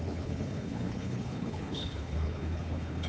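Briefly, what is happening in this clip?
Steady low engine hum of road traffic, with a few faint clinks of a spoon against a bowl.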